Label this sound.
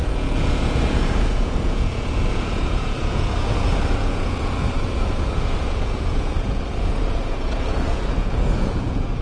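motorcycle engine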